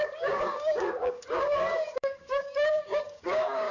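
Dogs whining and howling, about six loud pitched cries in quick succession: the excited greeting of dogs that missed their owner.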